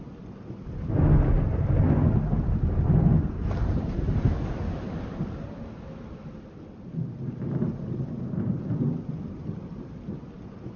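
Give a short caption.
Thunderstorm.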